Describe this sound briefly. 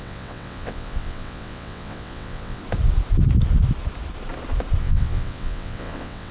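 Steady high-pitched chirring of insects.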